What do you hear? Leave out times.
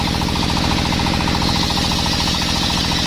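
Table-mounted circular saw, belt-driven by a stationary engine, ripping coconut wood into beams.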